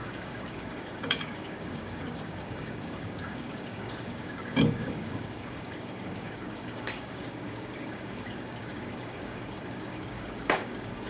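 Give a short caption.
Coolant trickling and dripping steadily into a machining tub.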